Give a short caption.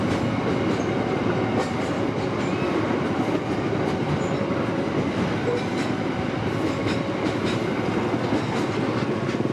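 Container freight train's flat wagons rolling past at close range, a steady loud rumble of wheels on the rails.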